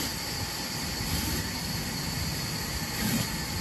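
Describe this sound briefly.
Vertical band saw running steadily with a high whine and hiss as it cuts branch wood into short chunks.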